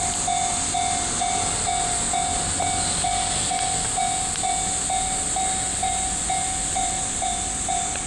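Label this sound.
crossing bell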